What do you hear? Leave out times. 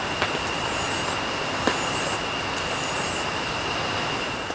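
Night insects calling.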